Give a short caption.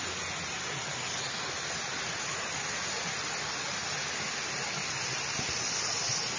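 Waterfall: water falling and splashing in a steady, hissing rush.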